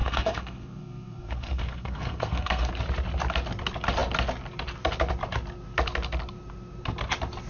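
Typing on a computer keyboard: quick runs of keystrokes, with a short pause about half a second in and another near the end.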